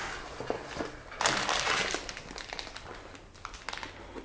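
Rustling and crinkling as a holdall bag is handled, loudest for under a second from about one and a half seconds in, with a few faint clicks.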